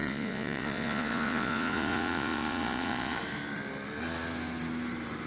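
Small petrol engine of a cheap Chinese children's quad bike, fitted with an added second exhaust silencer, running at steady revs. The revs drop and pick up again twice, about half a second in and again about three and a half seconds in.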